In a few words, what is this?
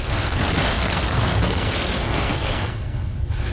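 plastic bag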